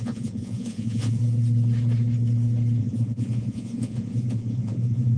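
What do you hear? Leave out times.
A steady low hum with a few even tones, over which come faint rustles and soft taps of hands pulling a curly wig down over a wig cap and adjusting it.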